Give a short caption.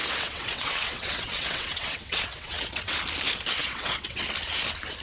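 Wild turkeys walking and scratching through dry fallen leaves.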